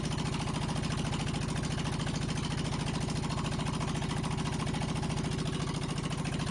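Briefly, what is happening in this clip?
John Deere riding mower's twin-cylinder OHV engine idling with no muffler on, a loud open-exhaust sound.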